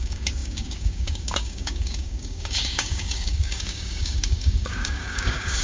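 Eel fillets sizzling faintly on a grill over charcoal, with scattered sharp clicks and crackles as metal tongs work the pieces on the grate, over a steady low rumble.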